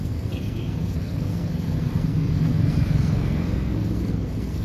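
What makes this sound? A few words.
traffic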